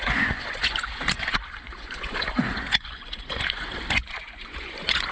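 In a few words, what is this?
water splashing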